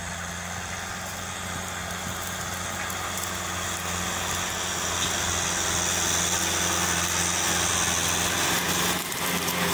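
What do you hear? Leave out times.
Kubota tractor's diesel engine running steadily under load while its rear rotary tiller churns dry soil.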